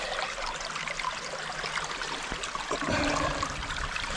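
Open river water trickling and running, with small clicks of handling and a brief louder noise about two and a half seconds in.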